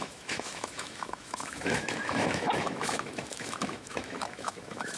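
An adult dog and puppies eating dry kibble off newspaper: quick crunching and chewing clicks, with a short high whine a little before two seconds in and a sharp yelp a moment later.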